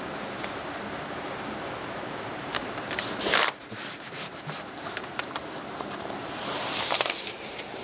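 Self-adhesive flashing membrane being pressed and rubbed by hand onto the sheathing around a window opening: rustling and scraping over a steady hiss, with a loud crinkle about three and a half seconds in and another about six and a half seconds in.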